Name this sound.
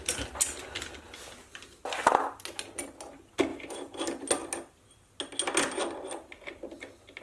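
metal lathe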